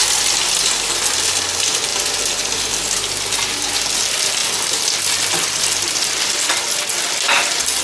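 Liquid sauce poured into a hot skillet of browned beef, sizzling, a little louder as it first hits the pan and then steady, with a silicone spatula scraping the last of it from a glass bowl and a wooden spoon stirring it in.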